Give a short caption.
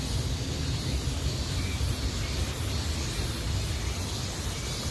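Woodland outdoor ambience.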